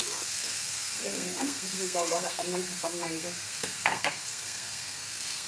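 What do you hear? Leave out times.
Chopped tomatoes frying in oil in an iron kadhai, giving a steady sizzle while a steel ladle stirs them.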